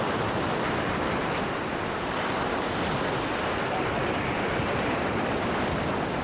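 Small waves breaking and washing onto a shingle beach: a steady surf hiss.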